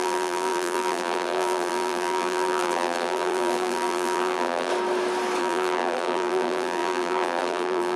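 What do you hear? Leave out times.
1980s Hitachi Stowaway cylinder vacuum cleaner running steadily with a constant motor whine and rushing air.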